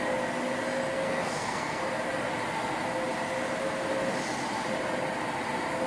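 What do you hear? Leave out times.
Restored stationary steam engines running: a steady mechanical clatter and hum.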